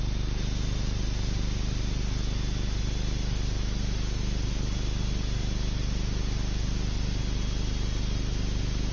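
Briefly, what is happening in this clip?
Cessna 172's piston engine and propeller running steadily at reduced power, about 2,000 RPM, heard as a low, even hum under a steady hiss, with a faint high whine.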